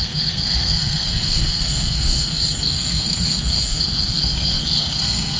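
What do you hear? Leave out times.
Insects chirping in a steady, rapidly pulsing high trill, with a low rumble underneath.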